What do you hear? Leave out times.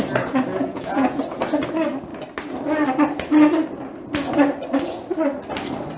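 A woman's wordless voice, with light metallic clinks and rattles from a low metal shop stool as she shifts and scoots about on it.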